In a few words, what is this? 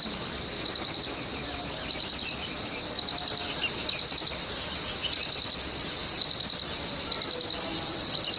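cricket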